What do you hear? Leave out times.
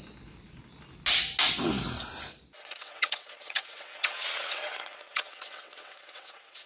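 Irregular metallic clicks and clanks of a large ratchet-head wrench and socket working the cylinder head bolts of a Cat 3126B/C7 diesel through the final 90-degree turn of the torque-turn tightening. Late on, a few sharper knocks and one ringing metal clang.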